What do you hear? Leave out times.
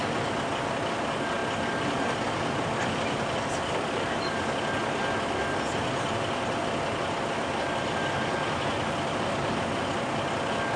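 Double-stack intermodal freight train cars rolling steadily past a grade crossing: a continuous rumble and clatter of steel wheels on rail at an even level.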